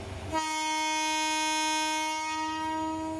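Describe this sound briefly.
HID-class diesel-electric locomotive pulling a passenger train slowly into a station.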